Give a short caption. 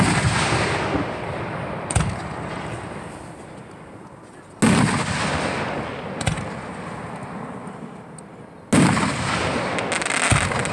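Aerial fireworks bursting.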